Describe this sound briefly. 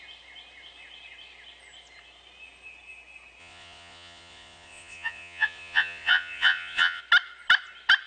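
Turkey yelping.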